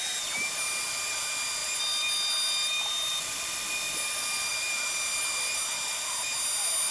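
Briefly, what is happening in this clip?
A few faint light ticks.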